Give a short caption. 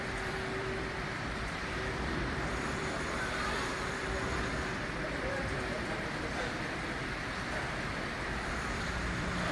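Factory-floor machinery from robotic battery assembly lines: a steady hum with a constant drone.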